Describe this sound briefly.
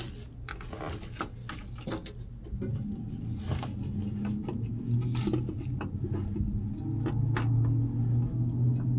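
Scattered light clicks, scrapes and rubs as a new spin-on oil filter is handled and threaded by hand onto a 2007 Hummer H3's filter mount.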